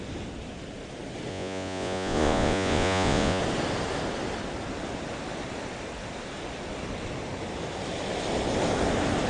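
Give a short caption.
Atlantic Ocean surf breaking on the beach.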